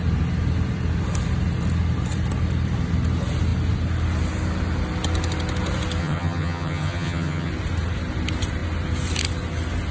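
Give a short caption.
Steady low mechanical hum, even and unchanging, with a few faint clicks and taps over it.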